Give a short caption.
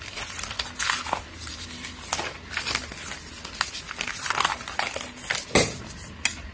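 Gift wrapping being handled, rustling and crinkling in irregular bursts with a few sharp clicks.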